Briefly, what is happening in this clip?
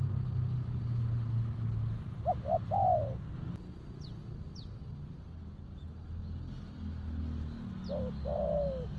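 Spotted doves cooing.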